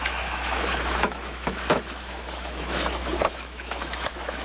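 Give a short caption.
Cassette recording of a fish floundering, played back as a shark lure: a dense, irregular run of clicks, knocks and splashy sounds over a steady low hum.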